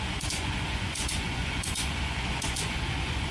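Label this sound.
computer mouse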